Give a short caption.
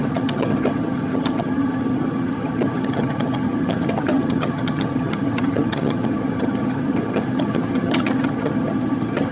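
Typing on a computer keyboard: irregular key clicks, with a steady low hum underneath.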